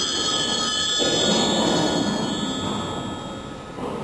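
Hand-held altar bells rung at the elevation of the chalice during the consecration: a cluster of high, bright ringing tones fading away over a few seconds.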